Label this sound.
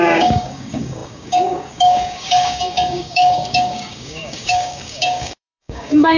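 livestock bell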